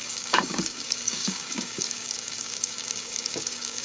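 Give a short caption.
Thin-cut pork chops sizzling and crackling as they sear in butter and avocado oil in an Instant Pot Gem's pan, with a few knocks as tongs move them about.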